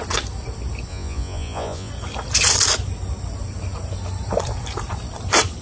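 A person slurping long strands of rice vermicelli noodles into the mouth, with one loud slurp lasting about half a second near the middle and a sharp wet smack near the end, between quieter mouth noises.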